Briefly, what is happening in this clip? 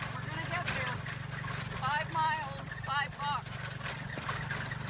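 A woman talking over the steady low drone of a moving tuk-tuk.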